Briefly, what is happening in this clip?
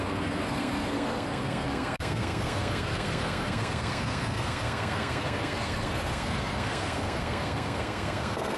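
Helicopters running at a riverside helipad.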